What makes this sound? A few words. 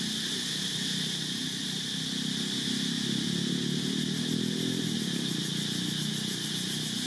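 engine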